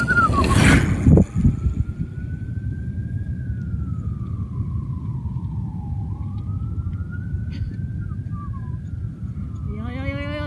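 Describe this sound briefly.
A distant siren wailing.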